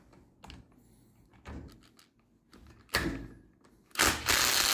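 Impact wrench on its lowest speed setting hammering a nut held by an adjustable wrench: a short burst a little after three seconds, then a longer, louder burst of about a second near the end.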